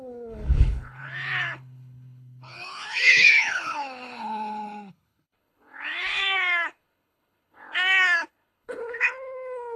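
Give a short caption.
Domestic cat meowing over and over: many separate meows, some short and some long and drawn out, the pitch rising and falling within each call.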